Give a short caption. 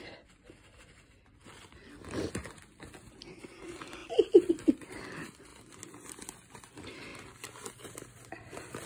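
Plastic catnip bag crinkling as it is handled and shaken out, on and off.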